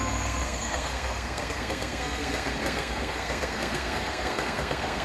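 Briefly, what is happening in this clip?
WDP4D diesel locomotive approaching at speed, its engine rumble growing louder.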